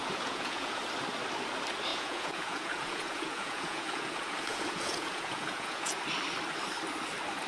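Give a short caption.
Shallow rocky stream flowing: a steady rush of running water, with a few brief clicks over it.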